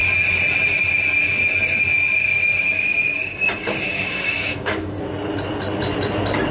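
Lathe facing a truck clutch flywheel, running with a steady high-pitched whine over machine noise. The whine cuts off abruptly a little after four seconds in, with a sharp click. Lighter running with faint ticks follows.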